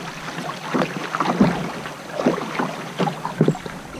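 Canoe paddling: wooden paddles dipping and pulling through river water, with a handful of irregular sharp knocks as the paddles strike the canoe's hull, the loudest near the end.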